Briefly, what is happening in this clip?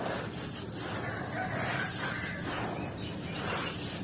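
Dry sand and small gravel chips rustling and crunching as hands dig into a pile. The handfuls are scooped up and poured back down in trickling streams, in repeated grainy rushes.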